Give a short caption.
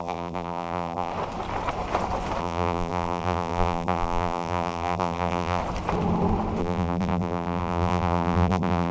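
Mala hotpot broth heating in a steel pot on a portable gas stove, with dense, fast crackling and popping from the chilli-oil broth.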